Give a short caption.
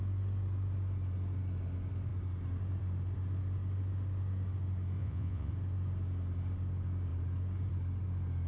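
Engine of a Polaris Ranger side-by-side running steadily as it drives along, a loud low drone.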